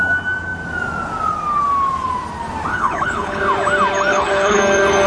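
Emergency vehicle siren: a long tone that slowly falls in pitch, then switches about halfway through to a fast yelp, rising and falling about two and a half times a second.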